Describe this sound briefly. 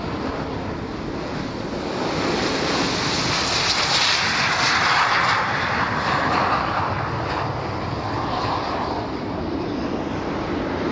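BAE Hawk T1 jets taking off, their turbofan engines at full power.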